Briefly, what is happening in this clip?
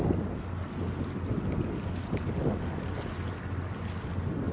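Wind buffeting the microphone in uneven gusts, a low rumble.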